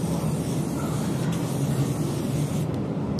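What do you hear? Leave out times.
Aerosol spray-paint can hissing.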